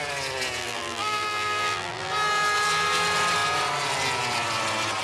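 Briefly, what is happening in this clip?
MotoGP racing motorcycles at speed, with 800cc four-stroke engines screaming at high revs.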